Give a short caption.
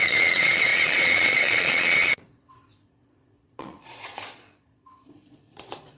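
Small electric food chopper's motor whining as it grinds tomatoes and green chillies to a paste.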